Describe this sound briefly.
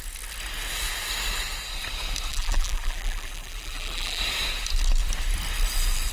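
Wind buffeting the microphone in gusts.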